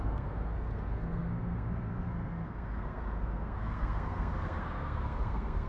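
Steady outdoor rumble of road traffic and machinery, with an engine's low hum standing out for a second or two near the start.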